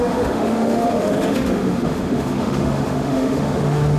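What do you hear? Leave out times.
BMW E30 325i's straight-six engine heard from inside the cabin while driven hard on track, with road and wind noise.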